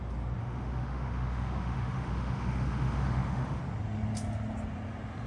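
A vehicle engine running with a steady low drone, growing a little louder toward the middle and easing off near the end. One short click comes about four seconds in.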